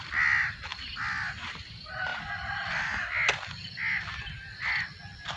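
Birds calling outdoors: a series of about six short, harsh calls, roughly one every second, with a busier stretch of overlapping calls in the middle. Thin, sharp chirps come between them, over a low rumble.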